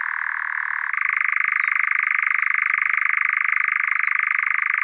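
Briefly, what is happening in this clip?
European nightjar churring.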